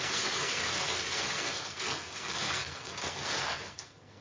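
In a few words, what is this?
plastic bag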